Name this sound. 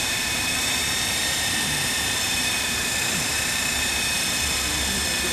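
helicopter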